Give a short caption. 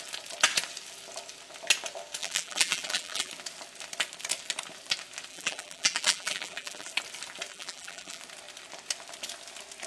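An egg frying in oil in a small nonstick pan over a mini gas burner: a steady sizzle with many scattered crackles and pops of spitting oil.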